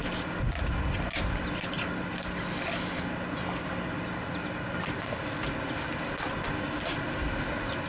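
German Shepherd gnawing a Chewber chew toy, giving irregular sharp clicks and crunches as its teeth bite into and tear the toy.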